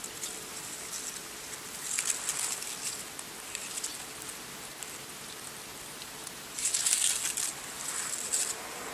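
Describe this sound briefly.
Soft rustling and crackling of fingers and dry leaf litter handled close to the microphone, over a steady outdoor hiss.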